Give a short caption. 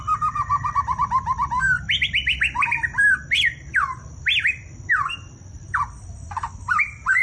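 White-rumped shama singing: two long bouts of rapid, varied whistles and sharp notes, separated by a quieter stretch broken only by a few short high notes.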